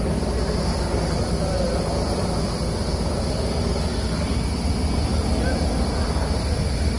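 Steady drone of an aircraft's engine overhead, loud and even throughout.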